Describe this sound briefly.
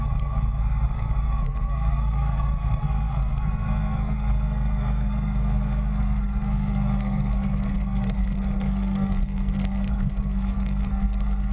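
Kawasaki Ninja 250's parallel-twin engine running steadily while the bike is ridden.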